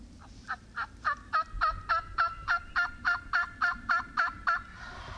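Turkey yelping: a steady run of about sixteen two-note yelps, roughly three or four a second. It starts soft, grows louder after the first few notes, and stops about four and a half seconds in.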